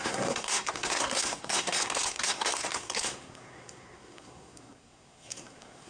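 Fast footsteps crunching through dry leaf litter and undergrowth, a dense irregular run of snaps and rustles that stops about three seconds in.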